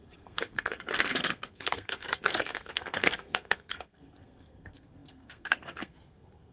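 Crinkling and rustling of a plastic henna-powder packet being handled over a steel bowl, with many sharp crackles in the first half, followed by a few scattered light clicks and taps.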